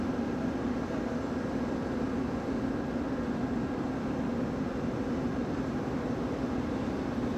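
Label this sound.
machinery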